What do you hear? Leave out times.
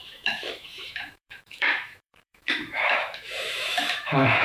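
Chopsticks clicking and scraping on a plate of spicy instant noodles.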